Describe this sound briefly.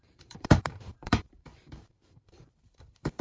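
Screwdriver working stubborn screws out of a metal differential access cover: scrapes and clicks of the blade in the screw heads, with a few sharper knocks.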